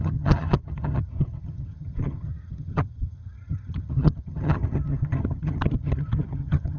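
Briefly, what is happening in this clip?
Close-up handling noise.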